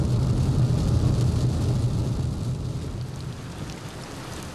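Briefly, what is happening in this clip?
Inside a car driving through rain, engine and road noise hum steadily.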